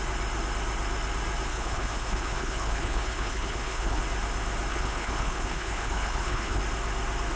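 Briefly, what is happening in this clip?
Honda J-series V6 idling steadily with the hood open.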